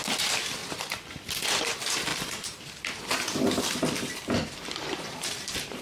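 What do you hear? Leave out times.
Plastic packaging crinkling as an adhesive seal is peeled off a large plastic egg filled with foil-wrapped chocolate bars.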